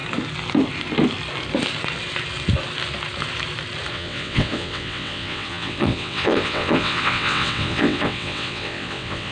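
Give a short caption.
Dried salted fish (tuyo) sizzling and spattering in hot oil in a nonstick frying pan, a steady hiss broken by scattered sharp taps and clicks as the fish and a wooden spatula touch the pan.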